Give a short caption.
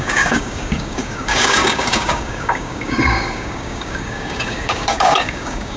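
Steel ladle scraping and knocking in a blackened wok while curry is served onto a steel plate: a series of separate metal scrapes and clinks.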